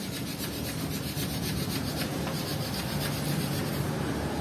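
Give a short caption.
A hand tool scraping and rubbing along the metal top edge of a removed Ford Ranger radiator, in fast repeated strokes, during radiator servicing.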